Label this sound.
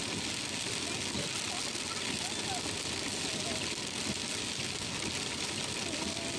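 rain on car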